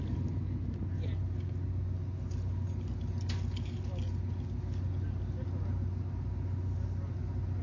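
Steady low drone of a ship's engines, heard from the open deck with wind rumbling on the microphone.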